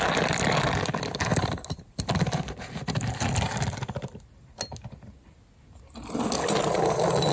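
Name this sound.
toy car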